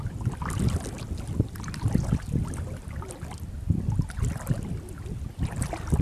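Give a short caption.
Legs wading through shallow water, irregular sloshing and splashing with each step, with wind rumbling on the microphone.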